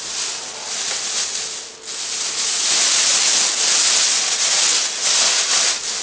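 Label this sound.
rustling noise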